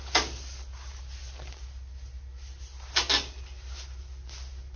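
A few short, sharp crackles: one about half a second in and a quick double one about three seconds in, over a steady low hum.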